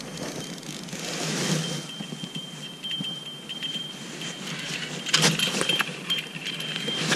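Small bite-alarm bells on a fishing rod jingling as the rod is handled and lifted from its ground holder with a fish on, over the rustle of heavy winter clothing; a short clatter of knocks comes about five and a half seconds in.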